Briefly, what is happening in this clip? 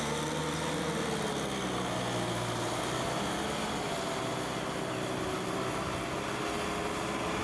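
Kubota M6040SU tractor's diesel engine running steadily under load as it pulls a disc plough through field soil.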